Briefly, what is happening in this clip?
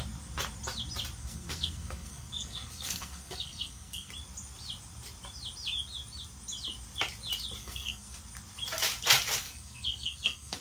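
Young chicks, a couple of weeks old, peeping in many short high chirps, with scattered sharp taps and clicks among them.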